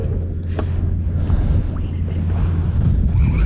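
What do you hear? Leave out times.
A conventional fishing reel being wound against a hooked rockfish that pulls back, with light irregular clicks over a steady low rumble.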